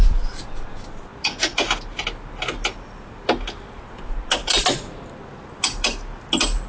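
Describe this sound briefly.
Nuts, washers and bolts clinking and clicking as they are handled and fitted by hand to a metal mounting bracket. Irregular sharp clicks and taps.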